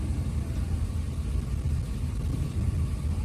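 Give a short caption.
Bus engine and road noise heard from inside the moving bus: a steady low rumble.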